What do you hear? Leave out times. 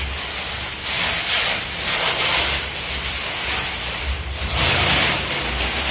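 Dry bird seed (millet, canary seed, niger, flax, oats and hemp seed) being tossed and stirred together by hand: a continuous rustling hiss of grains sliding over one another in uneven surges.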